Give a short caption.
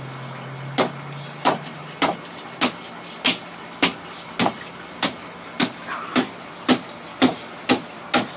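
Thick butcher knife chopping down through the hard-scaled back of a small alligator gar and into the wooden board beneath.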